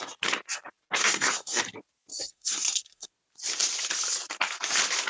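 Paper rustling in irregular bursts as pages are leafed through, with a longer stretch of continuous rustling from about three and a half seconds in.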